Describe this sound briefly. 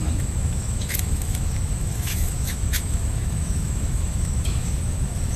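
Steady outdoor ambience of a high, continuous insect drone over a low rumble, with a few scattered sharp clicks and taps.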